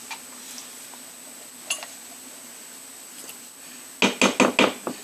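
A spoon knocking against a stainless-steel pot, about six sharp clinks in quick succession lasting about a second, near the end of a quiet stretch.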